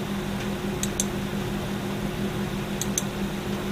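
Computer mouse clicked twice in quick succession, then again about two seconds later, over a steady low hum.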